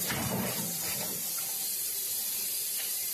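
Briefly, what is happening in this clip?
Automatic hot-forging press line running: a constant high hiss.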